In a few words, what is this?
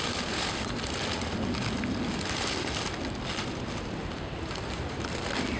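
foil reflector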